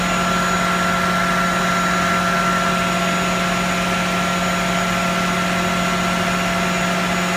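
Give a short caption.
Steady mechanical drone of shop machinery.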